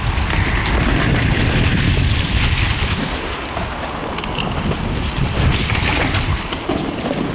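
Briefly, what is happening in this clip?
Mountain bike riding down a leaf-covered dirt trail: wind buffeting the camera microphone over the uneven rumble of the tyres on the ground and the rattle of the bike.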